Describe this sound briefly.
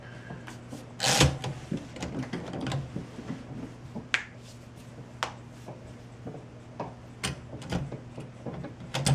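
1927 Corona No. 4 portable typewriter, freshly serviced and working smoothly.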